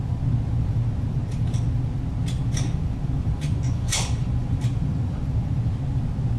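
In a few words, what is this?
pistol shots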